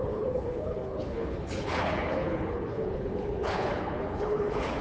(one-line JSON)
{"title": "Ceska sporitelna bank, interior", "date": "2011-04-03 10:26:00", "description": "inside of the neorenessance building of the Bank, former museum of Klement Gottwald.", "latitude": "50.09", "longitude": "14.42", "altitude": "204", "timezone": "Europe/Prague"}